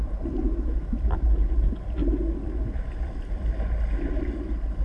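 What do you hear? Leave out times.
Underwater ambience picked up by a camera.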